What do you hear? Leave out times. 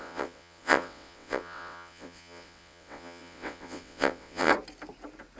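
Irregular clicks and knocks of hard plastic parts being handled and fitted together on a hand-push seed planter.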